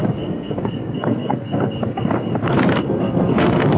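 Loud city street noise: traffic with wind buffeting the phone's microphone. A rapid, high-pitched beeping runs through it and stops a little before the end.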